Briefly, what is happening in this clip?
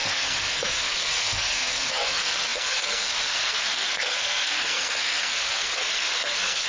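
Vegetables sizzling as they stir-fry in a metal wok, with a steady hiss and a metal ladle scraping and clinking against the pan as they are turned.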